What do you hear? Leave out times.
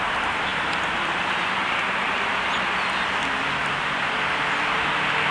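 Distant diesel locomotive approaching with its train.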